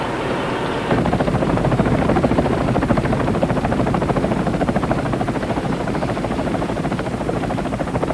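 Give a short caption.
Steady engine and road noise of a moving fire truck, heard from inside the cab.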